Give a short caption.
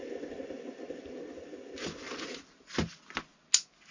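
Brushless washing machine motor spinning down after the power is cut.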